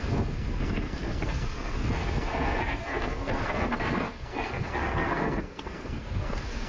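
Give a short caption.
Wind buffeting the microphone on a fast mountain bike descent, over the rumble of knobby tyres on dirt and leaves and the bike rattling over bumps.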